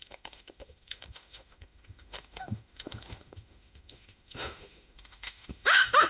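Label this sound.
dog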